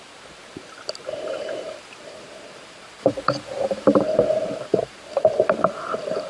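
Muffled underwater knocks, clicks and scraping from a spearfisher's speargun and body moving among submerged reed stems. A short patch of scraping comes about a second in; most of the knocks and clicks fall in the second half.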